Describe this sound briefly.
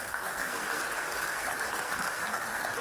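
Large audience applauding.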